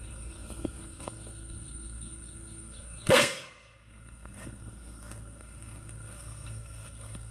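A 16-cubic-inch PVC air cannon with an electric solenoid valve, charged to 300 PSI, fires a golf ball once about three seconds in: a single sharp blast of released air that dies away within about half a second.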